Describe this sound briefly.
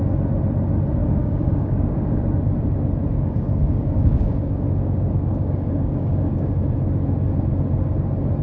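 Mercedes-Benz O530 Citaro city bus driving at a steady speed, heard from inside the passenger cabin: an even engine drone with road noise and a few faint ticks.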